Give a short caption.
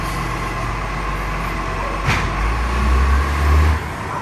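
Garbage truck's diesel engine running with a steady high whine and a few sharp knocks.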